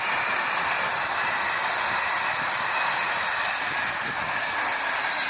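Freight train of open-top gondola wagons passing, a steady loud rumble of wheels on the rails.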